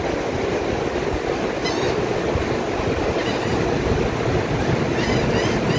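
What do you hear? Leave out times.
Gulf surf rolling onto the beach as a steady wash, with wind gusting on the microphone.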